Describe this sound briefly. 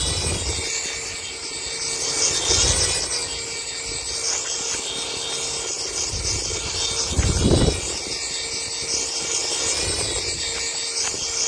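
Small toy sphere drone's propellers whirring overhead in flight, a steady high-pitched buzz that wavers slightly in pitch as it manoeuvres.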